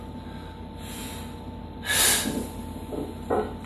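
A weightlifter's sharp, forceful breath about one and a half seconds in, with a shorter breath near the end: the bracing breath a lifter takes under a heavy barbell before descending into a squat.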